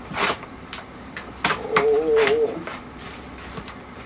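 Plastic packaging crinkling and rustling as a parcel is unwrapped by hand, in several short crackles, with a short warbling tone about two seconds in.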